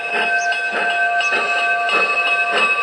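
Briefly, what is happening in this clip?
G-scale garden-railway train running past, with a steady high whine and irregular clicking of its wheels on the track.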